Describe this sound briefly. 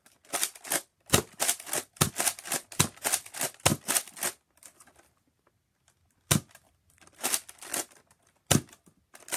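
Nerf Recon MKII spring-powered dart blaster being primed and fired over and over: clusters of rattling plastic clicks from the priming slide.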